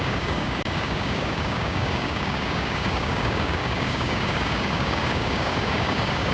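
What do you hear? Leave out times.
Steady aircraft engine noise from on board, with a constant whine over a low hum.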